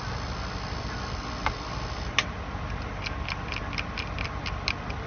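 A sharp click about two seconds in, followed by light, even ticking about four times a second.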